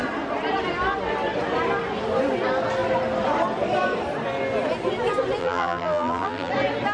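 Crowd chatter: many voices talking over one another in a busy indoor hall.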